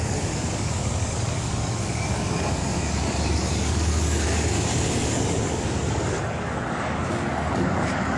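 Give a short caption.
Road traffic noise: a steady rumble of vehicles and tyres on a busy multi-lane road.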